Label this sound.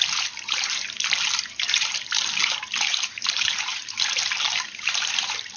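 sink tap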